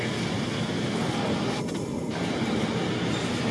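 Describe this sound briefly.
Airport terminal ambience.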